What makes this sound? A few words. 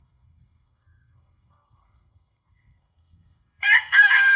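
rooster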